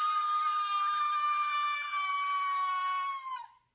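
A person in a Grinch costume screaming one long, high note at a steady pitch. The scream dips and breaks off about three and a half seconds in.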